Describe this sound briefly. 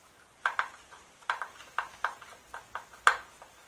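Irregular clusters of small, sharp plastic clicks and taps: plastic single-coil pickup covers and the pickups being handled and worked loose.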